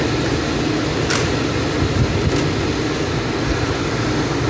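Cassette deck running the blank lead-in of a tape: a steady hiss with a low hum, and three faint clicks.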